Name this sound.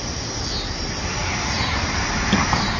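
insects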